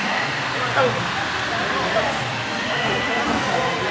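Indistinct voices talking over a steady background noise.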